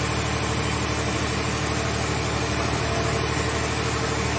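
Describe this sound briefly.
Hydraulic scrap car baler and its grapple loading arm running with a steady, even engine-like drone while lifting a car body into the baler chamber.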